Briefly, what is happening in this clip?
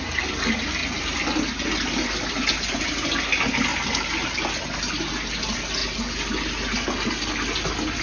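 Water trickling from a small wall spout into a stone basin and running along a stone channel, a steady splashing.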